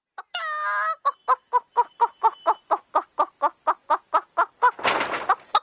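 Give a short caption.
A woman imitating birds with her voice: four loud cawing calls like a crow's, each sliding down in pitch.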